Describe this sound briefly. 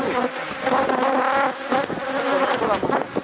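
Honeybees buzzing in large numbers around an opened hive: a dense, continuous hum made of many overlapping buzzes that waver up and down in pitch as the bees fly close past.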